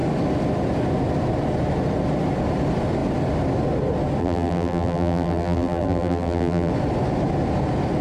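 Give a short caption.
Steady rumble of a Blue Angels F/A-18 jet heard from inside the cockpit in flight: engine and airflow noise, unchanging in level.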